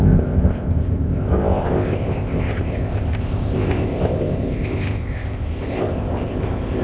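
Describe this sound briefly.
A steady low engine drone, with a few faint taps from steps on a dirt path.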